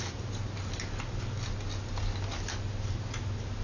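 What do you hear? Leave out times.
Light clicks and taps of thin laser-cut wooden puzzle pieces being slotted together by hand.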